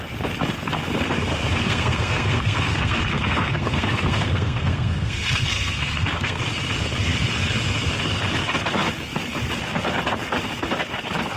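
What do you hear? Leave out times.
Mountain bike riding down a rough trail: constant tyre and wind noise with frequent rattling knocks and clatter from the bike.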